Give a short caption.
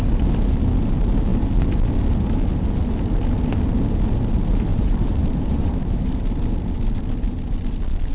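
Cabin rumble of an Airbus A340-600 on its landing roll: a loud, steady low rumble of the engines and the rolling airframe.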